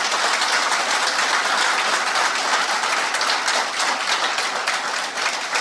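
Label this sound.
applause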